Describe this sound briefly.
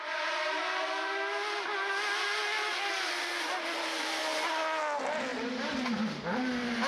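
Suzuki-engined Fiat 126 race car's engine revving hard, its pitch climbing and dropping again and again as it accelerates and brakes through the slalom.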